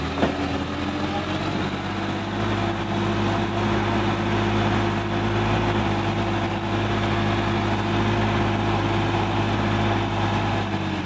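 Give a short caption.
Sonalika DI-50 RX tractor's diesel engine running at high revs under heavy load while pulling out of deep mud up a bank.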